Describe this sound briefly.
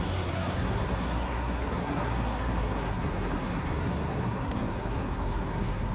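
Massey Ferguson 86 combine harvester running steadily while cutting grain, heard from the driver's seat: a constant engine drone under the dense clatter and rush of the header and threshing works.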